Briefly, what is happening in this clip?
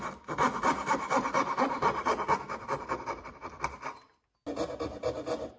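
A coping saw with a thin blade cutting across the grain of a wooden board to clear the waste between box-joint fingers. It goes in quick rasping strokes, several runs of them broken by short pauses.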